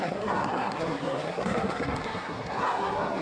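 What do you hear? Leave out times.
River water sloshing and rushing at a camera held at the surface on a whitewater-swimming board.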